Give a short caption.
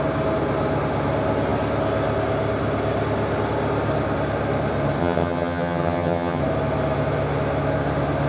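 A boat engine running at a steady pitch: an even, unbroken drone with several constant humming tones over a noisy rumble.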